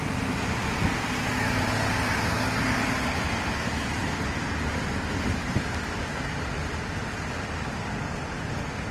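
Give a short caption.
Steady road noise from inside a moving vehicle.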